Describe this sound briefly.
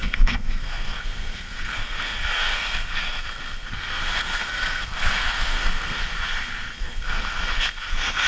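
Ski or snowboard edges scraping and carving on groomed snow through a run of turns, each turn a short surge of hiss, over a steady rumble of wind on the microphone.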